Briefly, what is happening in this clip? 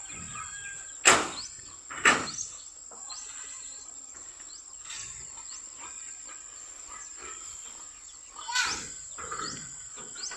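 Rural outdoor ambience.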